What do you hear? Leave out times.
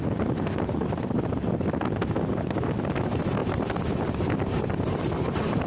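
Steady rush of wind buffeting the microphone, a constant low rumble with no clear rhythm or tone.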